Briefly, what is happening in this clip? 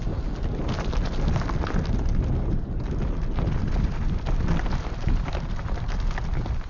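Electric mountain bike rolling over a rough, rocky trail: wind rumbling on the microphone and many irregular clicks and knocks from tyres on stones and the bike rattling.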